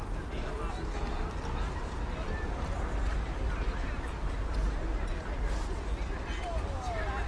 Brno, Lužánky - park ambience
18:31 Brno, Lužánky
(remote microphone: AOM5024/ IQAudio/ RasPi2)
Jihomoravský kraj, Jihovýchod, Česko, August 2021